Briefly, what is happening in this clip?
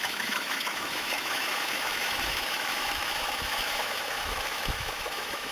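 Hot frying oil bubbling and sizzling hard as a whole turkey is lowered slowly into a turkey-fryer pot, a steady loud hiss, with the oil splashing.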